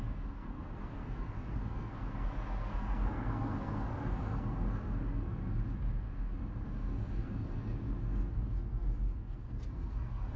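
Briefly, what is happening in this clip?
Steady road noise of a car driving in city traffic, heard from inside the car: a low rumble of engine and tyres on the road that swells a few times.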